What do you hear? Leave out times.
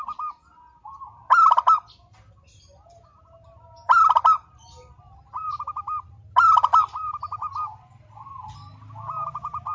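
Zebra dove (perkutut) cooing without pause.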